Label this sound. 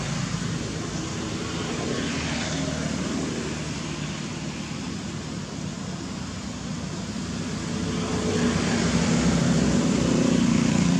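background noise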